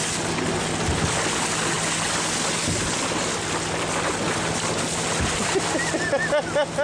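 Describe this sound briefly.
Boat engine running steadily with a low hum, under a constant wash of water and wind noise, with a few dull low thumps.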